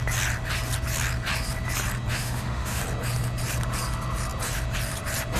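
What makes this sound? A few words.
sanding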